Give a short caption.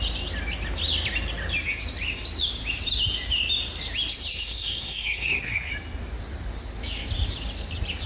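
Several small songbirds singing and chirping, their phrases overlapping.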